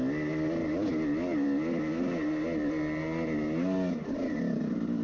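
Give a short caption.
Husqvarna TC 300 dirt bike engine running under way, revving up and down with the throttle so its pitch rises and falls repeatedly.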